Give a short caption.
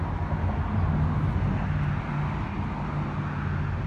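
Steady outdoor background noise: a low, even hum with a hiss over it and no distinct events.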